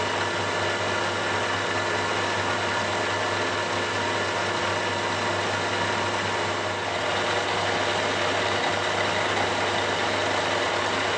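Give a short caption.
Warco Super Major milling machine running.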